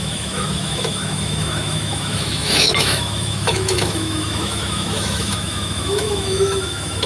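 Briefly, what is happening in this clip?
Socket wrench turning the ignition coil's mounting bolts on a scooter engine.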